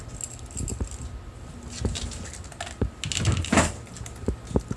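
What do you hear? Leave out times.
German shepherd eating dry kibble from a bowl.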